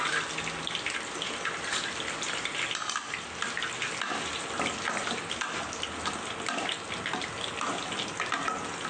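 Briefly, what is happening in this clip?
Hot oil and masala sizzling in a metal pan, with frequent clicks and scrapes of metal utensils against the pan.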